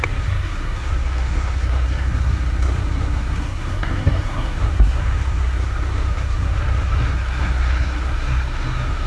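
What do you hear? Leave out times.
Sportfishing boat's inboard engines running at a steady trolling speed, a low drone with water rushing in the wake.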